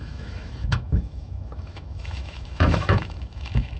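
Handling noise from a spirit level being moved and set against a door: a few light knocks and rustles, the loudest two close together about three seconds in.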